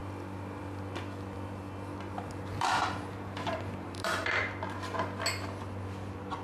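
A small steel bowl knocking and clinking against a plate as it is handled and set down on a slice of bread, a cluster of clinks starting about halfway through, the first the loudest. A steady low hum runs underneath.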